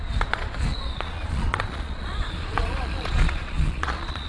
The truck is reversing ready to turn
Miaoli County, Taiwan, 9 March 2017